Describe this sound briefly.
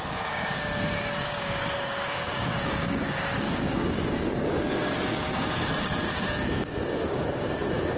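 A radio-controlled model autogyro flying overhead: its nose propeller and motor drone, the pitch wavering up and down as it flies. Gusty wind buffets the microphone underneath.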